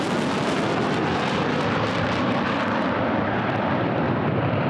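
Loud, steady jet noise from a Boeing EA-18G Growler's two General Electric F414 turbofans; the high hiss dulls about three seconds in as the jet pulls away.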